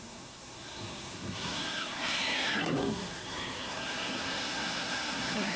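Cordless drill driving a 2.5-inch screw into a greenhouse roof panel. The motor whine starts about half a second in and bends in pitch under load around the middle, with one loud knock, then runs steadily and stops near the end.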